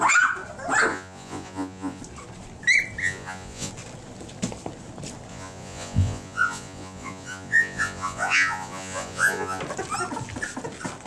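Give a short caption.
A litter of two-week-old standard poodle puppies squealing and whining.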